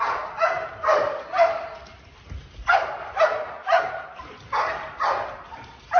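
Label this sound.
dog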